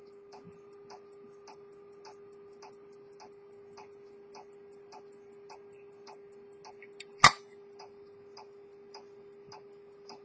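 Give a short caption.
Edmond Mathey-Tissot minute-repeater pocket watch ticking, an even, rapid run of light ticks from its escapement over a steady low hum.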